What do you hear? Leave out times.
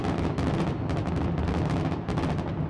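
Aerial fireworks shells bursting in rapid succession.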